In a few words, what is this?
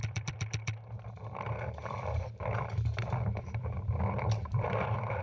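paintball marker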